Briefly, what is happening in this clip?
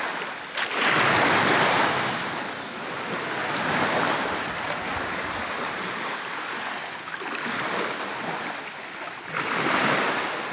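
Small waves washing in over a pebble beach.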